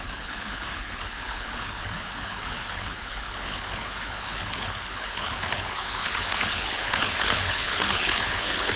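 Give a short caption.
HO scale model trains rolling along a plastic track viaduct: a steady hissing rush of wheels on rails and running gear.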